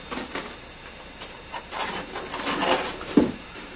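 White foam incubator lid being lowered and fitted onto the base, with light scraping and rustling as it is handled, then one sharp knock a little past three seconds in as it seats.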